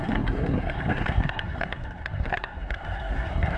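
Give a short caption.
Mountain bike descending a dirt trail, picked up by a GoPro mounted on the bike: a steady low wind rumble on the microphone and tyre noise on dirt, with frequent short clacks and rattles from the bike.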